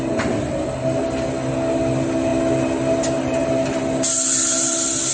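Toilet paper log rewinder running at production speed, a steady machine hum with several held tones. About four seconds in, a loud hiss joins it for nearly two seconds and cuts off suddenly.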